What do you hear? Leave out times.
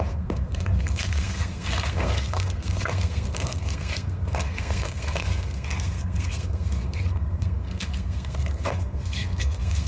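Hands crushing and crumbling soft chalk blocks and loose chalk powder: dense, irregular crunching and crackling with sharp little snaps scattered throughout, over a steady low hum.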